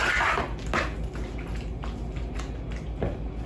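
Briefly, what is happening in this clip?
Serving spoon stirring chopped fruit in cream and condensed milk in a plastic mixing bowl: soft wet squishing.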